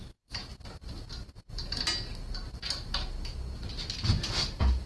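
Scattered light clicks, taps and rustling from hands handling computer parts inside an open PC case, around the graphics card.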